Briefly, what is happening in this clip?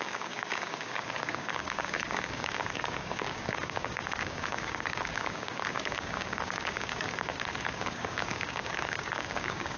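Freezing rain falling on ice-glazed ground and vegetation: a dense, continuous ticking of many small drops.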